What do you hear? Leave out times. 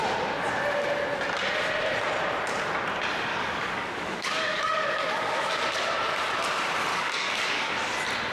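Ice hockey play in an arena: repeated sharp knocks and thuds of puck and sticks hitting the boards and each other, with distant players' shouts.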